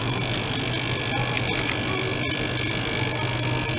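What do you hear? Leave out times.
Small liquid-circulation pump running with a steady low hum as it pushes water through tubing into an ultrasonic cleaning tank, over a steady high hiss with faint crackles from the ultrasonic bath.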